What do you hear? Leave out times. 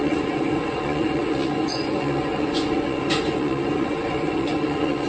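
KiHa 11 diesel railcar running, probably heard from on board.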